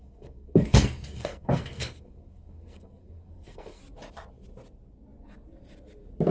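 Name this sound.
object handling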